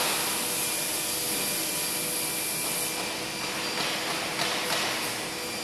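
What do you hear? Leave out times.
Six-sided CNC panel drilling machine running.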